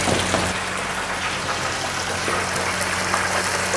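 Batter-coated chicken lollipops deep-frying in hot oil: a steady, even bubbling hiss, with a faint low hum underneath.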